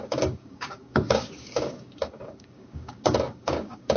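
Metal ladle stirring thick soup in a stainless steel pot, knocking and scraping against the pot in a run of irregular clicks, about two a second.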